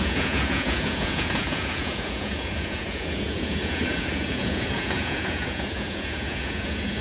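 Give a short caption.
A train passing at speed on the main line: heavy locomotive rumble as the head end goes by, with high tones that drop slightly in pitch.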